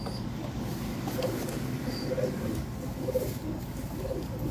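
Domestic pigeons cooing: several short, low coos, with a brief high chirp about two seconds in.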